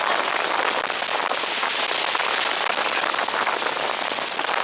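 Steady rushing hiss of wind and water on the deck of a moving ferry, full of fine crackle.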